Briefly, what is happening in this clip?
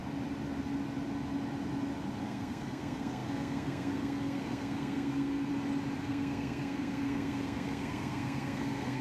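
An Indian Railways WAP-7 electric locomotive and its LHB coaches rolling slowly past as the express departs: a steady hum over the continuous rumble of wheels on track.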